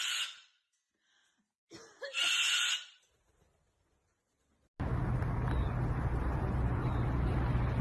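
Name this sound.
cockatoo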